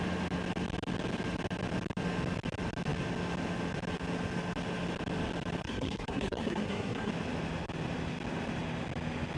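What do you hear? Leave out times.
2008 Triumph Speed Triple's 1050 cc inline-three engine running steadily at expressway cruising speed, under wind and tyre noise.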